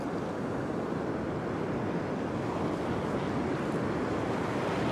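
Ocean surf breaking and washing up around the shallows, a continuous rush that grows slightly louder near the end.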